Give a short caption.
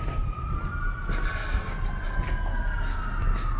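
A siren wailing, its pitch slowly rising and falling with two tones overlapping, over a steady low rumble and scattered light clicks.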